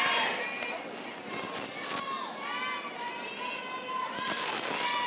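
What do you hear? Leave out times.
Scattered voices calling out from the stands and dugout.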